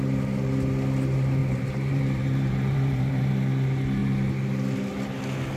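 An engine running at a steady speed, a constant low hum with its overtones and no rise or fall in pitch.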